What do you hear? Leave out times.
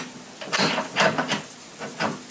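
Irregular small metallic clicks and taps as a scooter wheel is fitted onto its axle bolt at the hub by hand.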